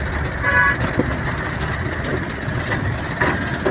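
Hammer striking a steel drift inside a Tata truck differential carrier housing: a sharp metal strike at the start and another about a second in, then lighter metal clinks, over a steady low drone of engines. A brief horn toot sounds just under a second in.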